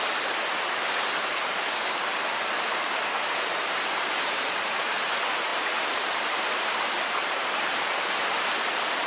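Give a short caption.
Waterfall: water pouring and rushing in a steady, even roar of noise.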